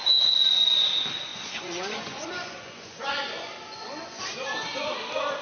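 A referee's whistle blown once near the start: one high-pitched blast of about a second that stops play. Players' voices call out across the gym afterwards.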